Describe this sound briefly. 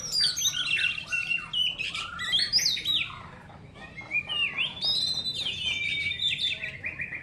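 Several caged oriental magpie-robins singing over one another without pause: a dense mix of loud whistled phrases, pitch glides and fast runs of repeated notes.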